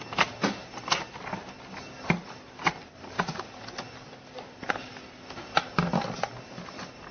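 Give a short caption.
Irregular clicks and knocks of a robot vacuum's hard plastic housing and wheel module being handled, pressed and fitted together by hand.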